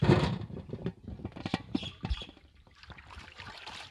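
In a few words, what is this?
pouring water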